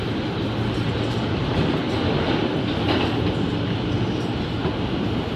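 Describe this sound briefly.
New York subway R160B car with Alstom propulsion running at speed through a tunnel, heard from inside the car: a steady rumble of wheels on rail with a low hum, and a few clicks as the wheels pass over rail joints.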